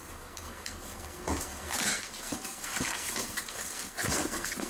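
A cardboard shipping box being opened by hand: a series of scrapes and rustles as its flaps are pulled back and cardboard rubs on cardboard.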